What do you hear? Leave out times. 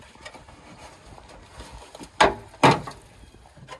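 Hood insulation pad being pried and pulled off the underside of a Ford Ranger pickup's hood: scattered small clicks and scrapes.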